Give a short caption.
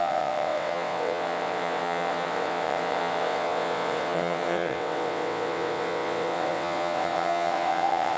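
1959 Voest engine lathe running on its variable speed belt drive, which carries a cut-down replacement belt.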